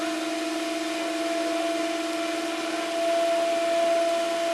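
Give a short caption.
A firework fountain hissing steadily as it showers sparks, growing louder, with two long steady held tones over it.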